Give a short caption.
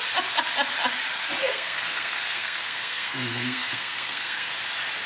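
Beef chunks sizzling as they fry in a hot wok, a steady hiss.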